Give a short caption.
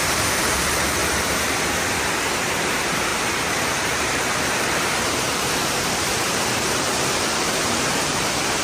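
Waterfall rushing steadily, heard from the cave behind the falling water.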